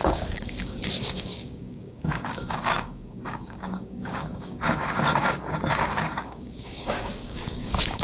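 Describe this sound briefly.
Small dog chewing and crunching chopped vegetables such as broccoli from a bowl, with irregular sharp crunches and clicks of its teeth.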